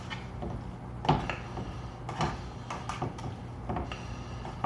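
Kitchen handling sounds at the stove: a few separate knocks and clicks, the loudest about a second in, over a low steady hum.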